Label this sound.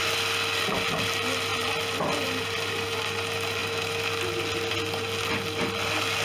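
frying food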